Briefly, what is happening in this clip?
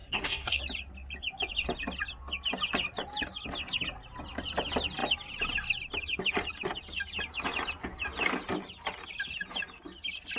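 A flock of 39-day-old Silver Laced Wyandotte chicks peeping continuously, many short high calls overlapping with no break.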